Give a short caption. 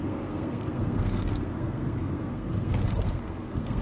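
Steady, loud jet-engine cabin noise of an Airbus A319 in flight, heard from a window seat by the wing.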